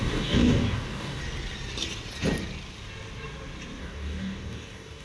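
A low motor rumble that fades away over a few seconds, with a sharp knock just under a second in and a couple of short noisy strokes about two seconds in.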